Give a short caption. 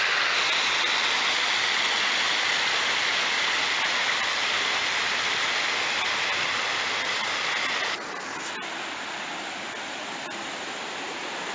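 Running water rushing steadily.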